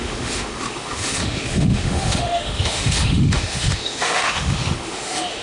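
Small steel trowel scraping and pressing wet cement onto wire mesh, with a few soft thuds and short scrapes.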